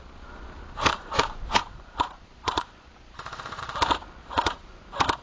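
Airsoft guns firing in sharp single cracks, several in a row about half a second apart, with a short rapid burst around three and a half seconds in.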